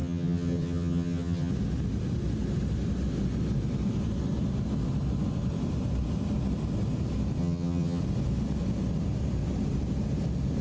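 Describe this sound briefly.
Airliner cabin noise: a steady, loud engine and airflow rumble, deepest in the low end.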